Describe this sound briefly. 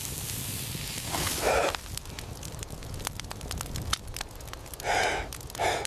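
Meat sizzling over a wood fire, with a steady hiss and many sharp crackles and pops from the burning embers.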